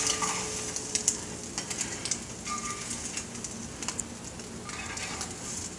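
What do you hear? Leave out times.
Egg sizzling quietly in a hot nonstick frying pan, a steady hiss. A few scrapes and taps come from a plastic slotted spatula against the pan as the omelette is lifted out.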